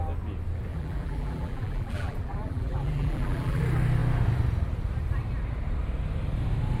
中山區, Taipei City - Soundwalk
Walking in the small streets, Through different streets, Binaural recordings, Zoom H4n+ Soundman OKM II